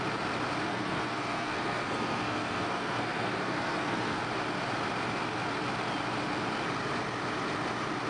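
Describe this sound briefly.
Fire engine's diesel engine running steadily while it pumps water to its hose lines: an unbroken mechanical drone with a few steady tones.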